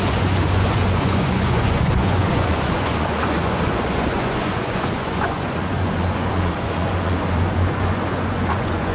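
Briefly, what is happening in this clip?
Twin outboard motors running at low speed, a steady low hum over a constant hiss of wind and water.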